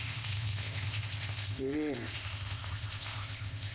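Breadcrumbed pork chops shallow-frying in oil in a non-stick pan: a steady crackling sizzle with small pops, over a steady low hum. About two seconds in, a brief hummed voice sound rises and falls.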